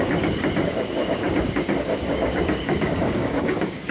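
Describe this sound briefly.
Electric multiple-unit trains on the line.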